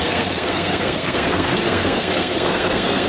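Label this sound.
conveyor outfeed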